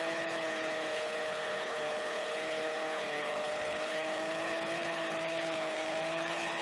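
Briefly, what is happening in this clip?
Two-stroke gas chainsaw at full throttle, cutting through the hewn logs of a log cabin wall.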